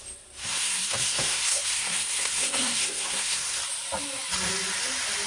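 Food going into a hot oiled pan for bánh xèo and sizzling: the hiss starts suddenly about half a second in and holds steady, with a few light clicks of stirring.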